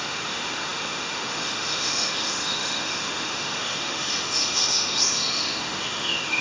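Songbirds singing in woodland over a steady hiss: quick high phrases about one and a half seconds in and again midway, then lower short chirps near the end.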